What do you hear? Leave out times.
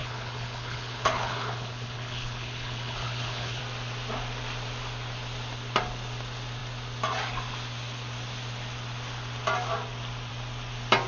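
Thinly sliced steak sizzling on a Blackstone flat-top griddle while two metal spatulas chop and turn it.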